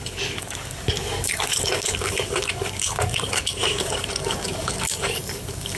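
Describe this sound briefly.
Close-miked eating sounds: fufu with slimy ogbono and ewedu soup being chewed and swallowed. Irregular wet smacks and sticky mouth clicks run throughout.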